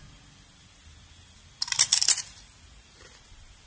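A bite into a crispy fried cod-skin cracker (kerupuk kulit ikan): a quick cluster of crunches about two seconds in, lasting about half a second.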